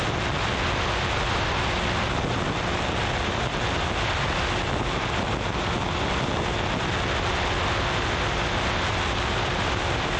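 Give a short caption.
Weight-shift microlight trike in cruising flight: its engine and pusher propeller drone steadily, with one thin tone held throughout, mixed with wind rushing over the microphone.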